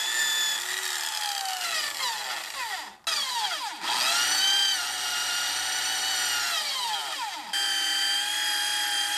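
Corded electric drill spinning a rubber decal eraser wheel against a truck door to rub off sun-baked vinyl decals. The motor whine spins up and sags as the wheel is pressed in, cuts out briefly about three seconds in, then runs steadier near the end.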